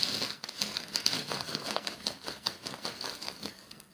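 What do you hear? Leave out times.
Crinkling plastic snack bag of Flaming Hot Cheetos being handled and tipped, the puffs spilling out onto a cutting board.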